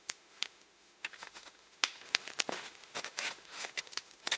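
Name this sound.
snow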